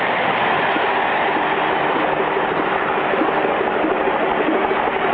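Steady roar of a packed grandstand crowd, with the even hum of the race car and biplane engines beneath it.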